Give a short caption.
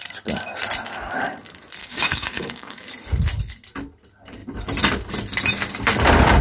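A bunch of keys jangling in irregular clusters, with a few dull thumps.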